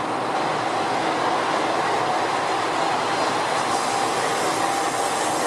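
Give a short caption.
JR Shikoku 2000-series diesel railcars running steadily as one train creeps slowly up to the other for coupling.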